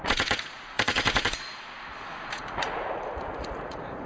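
Uzi submachine gun firing two short full-auto bursts: about four rapid shots, then a moment later a longer string of about seven.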